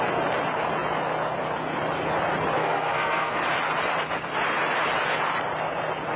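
Wind rushing over the microphone of a moving vehicle at road speed, with a steady engine drone underneath.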